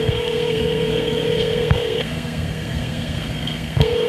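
Ringing tone of an unanswered outgoing call, heard through a smartphone's speakerphone: a steady tone that stops a little over halfway through and starts again near the end.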